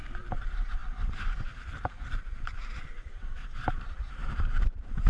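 Wind buffeting the microphone with a low, unsteady rumble and scattered knocks, and two sharper knocks near the end.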